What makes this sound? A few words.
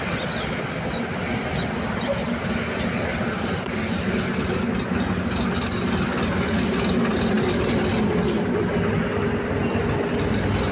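machine hum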